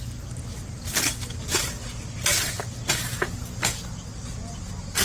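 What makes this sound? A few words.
knock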